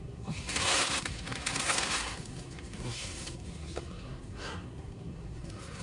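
Empty autorack freight train rolling past, heard from inside a car: a steady low rumble of wheels on rail, with two loud rushes of hissing noise about a half and one and a half seconds in.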